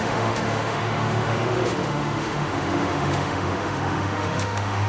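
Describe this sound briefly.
SEAT car's engine idling through its exhaust pipe.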